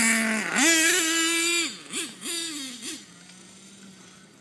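HPI Savage X 4.6 nitro RC monster truck's small nitro engine at high revs: it climbs and holds a high pitch for about a second, then drops off the throttle with a few quick blips and settles to a much quieter idle about three seconds in.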